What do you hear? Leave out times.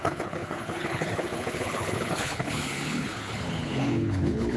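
Car engine revving hard while drifting, with tyres squealing.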